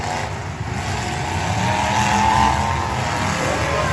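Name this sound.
siren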